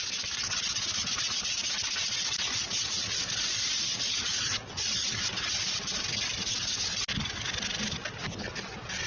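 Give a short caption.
Sandpaper rubbed by hand over the dry, worn wood of an old fireplace bellows paddle.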